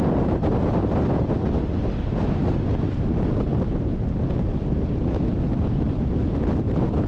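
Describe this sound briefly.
Steady wind rushing over the microphone of a motorcycle-mounted camera while the bike rides along at road speed.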